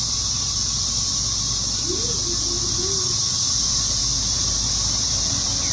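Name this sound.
insect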